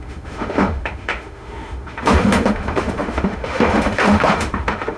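Gear being rummaged and knocked about inside a plastic 5-gallon bucket: a few light knocks, then from about two seconds in a busy run of clatters and rustles.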